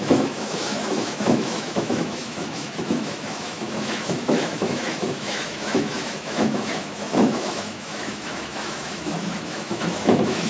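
Charcoal scratching and sweeping across paper on an easel, in a quick run of overlapping gesture strokes with no pause.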